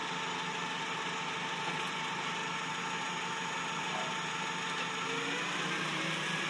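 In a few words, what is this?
forklift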